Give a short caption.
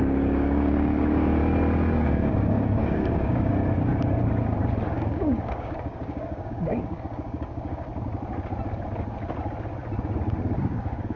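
Kawasaki KLX140G trail bike's small single-cylinder four-stroke engine running under way on a dirt trail.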